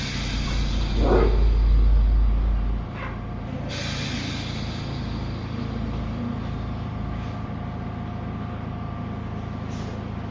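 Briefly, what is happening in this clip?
Steady mechanical hum of an underground passage, with a few faint clicks.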